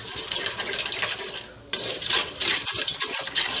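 A spoon stirring a thickening flour-and-broth mixture in an aluminium pot, with fast scraping and knocking against the metal; the stirring stops for a moment near the middle, then goes on.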